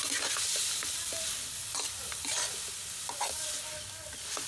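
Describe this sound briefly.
Chicken and lemongrass stir-frying in a large metal wok: a steady sizzle, with frequent irregular scrapes and clanks of a metal spatula against the pan as the meat is tossed.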